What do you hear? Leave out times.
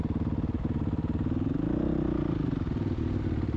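Motocross bike engine running.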